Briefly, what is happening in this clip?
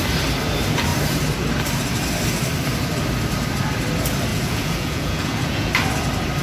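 Supermarket background noise.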